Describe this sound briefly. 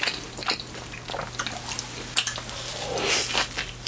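Close-miked chewing and biting of a Whopper burger dipped in cheese sauce: wet, squishy chewing with irregular sharp clicks and smacks from the mouth.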